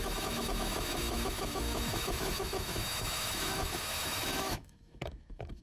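Cordless drill running steadily with a fast pulsing as its bit drills out a metal rivet in a plastic luggage wheel housing; the motor stops abruptly about five seconds in.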